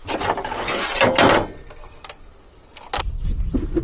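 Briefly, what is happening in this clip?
Squeaks, clicks and knocks of a camping trailer's metal fittings and hatches being handled during setup, with a low rumble at times.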